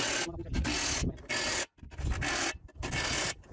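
Hand ratchet wrench worked in short repeated strokes on the bolts of a tractor's rear wheel hub, about five bursts of clicking with short pauses between them.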